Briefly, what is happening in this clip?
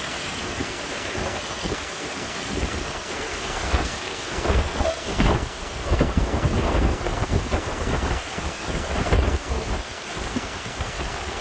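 Strong, gusty hurricane wind.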